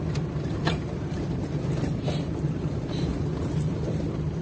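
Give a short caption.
A vehicle's engine running steadily while being driven.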